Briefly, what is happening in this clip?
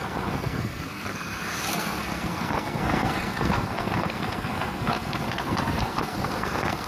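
Wind buffeting the microphone while riding a two-wheeler through road traffic, over a steady low engine hum.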